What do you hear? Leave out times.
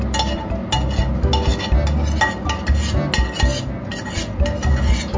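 Metal spoon scraping and clinking against the inside of a metal pan in repeated strokes, scraping out the last of a thick chilli sauce.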